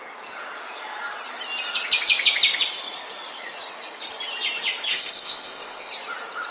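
Small birds chirping faintly in quick runs of short, high, descending chirps, with a lull between the runs.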